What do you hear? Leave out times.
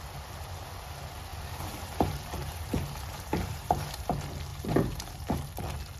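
Onion and tomato masala sizzling in hot oil in a nonstick pan, with scattered scrapes and taps of a silicone spatula against the pan as it is stirred.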